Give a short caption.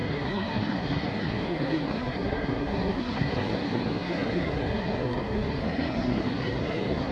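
ICE high-speed train rolling past a platform in an underground station.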